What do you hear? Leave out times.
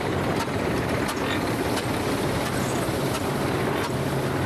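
An engine running steadily.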